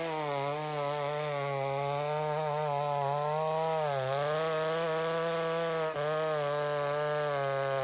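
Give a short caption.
McCulloch 125 Super Pro chainsaw, a big-displacement two-stroke, running at full throttle while cutting through a large log, its engine note wavering as the chain loads in the wood.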